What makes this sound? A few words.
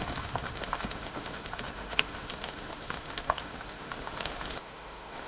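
fire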